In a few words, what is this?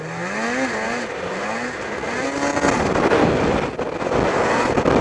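snowmobile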